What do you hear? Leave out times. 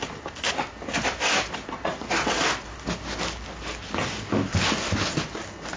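Hobby knife cutting through a foam wing beside a motor plate.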